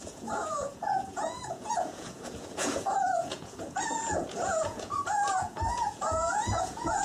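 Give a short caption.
Young black German Shepherd puppies, about 20 days old, whimpering and squeaking over and over in short high calls that rise and fall in pitch.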